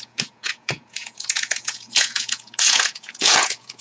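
Hockey trading cards being flipped and dealt onto a hard table in quick clicks and slaps. Past the middle come two louder crinkles, typical of handling a foil card pack.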